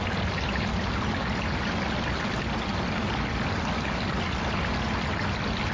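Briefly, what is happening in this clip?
Water of an artificial backyard stream running steadily, pouring and trickling, with a steady low rumble underneath.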